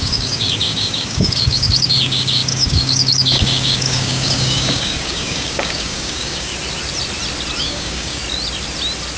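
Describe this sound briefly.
Many small birds chirping faintly and continuously in the background.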